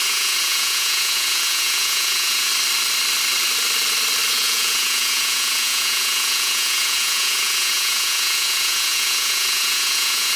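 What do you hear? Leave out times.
Manual metal lathe running, a steady, unchanging high whir that holds one level throughout.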